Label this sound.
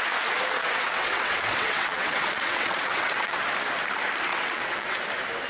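crowd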